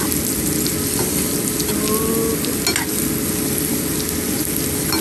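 Meat chunks sizzling in hot oil in a wok while a metal spatula stirs them, with a few sharp clinks of the spatula against the pan, the loudest about two and a half seconds in.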